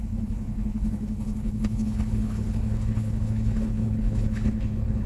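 Steady low mechanical hum with an even pitch, with a couple of faint clicks about two seconds in.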